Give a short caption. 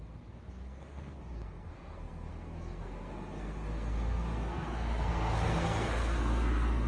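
A road vehicle passing.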